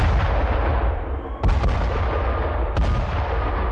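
Iron Dome air-defence blasts in the night sky: three sharp, loud booms about 1.3 s apart, each trailing off in a long echo.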